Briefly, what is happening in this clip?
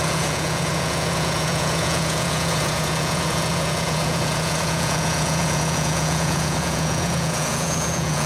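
John Deere 750 crawler dozer's diesel engine running steadily.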